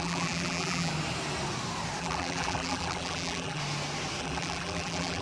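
A city bus engine running close by, swelling twice as buses move past, over a steady hiss of wet-road traffic.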